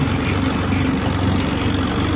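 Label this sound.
tractor engine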